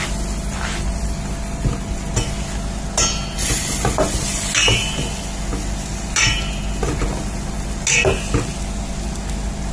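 Metal ladle stirring masala fish curry in a steel pot, knocking and scraping against the pot in several sharp clinks, over a faint steady sizzle of the frying masala.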